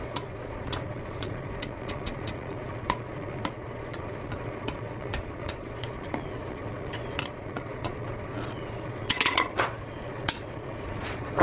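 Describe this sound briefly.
Hammer on anvil working a small hot metal spiral pendant: light, irregular metallic taps.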